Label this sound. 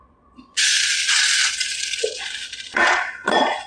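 steel pan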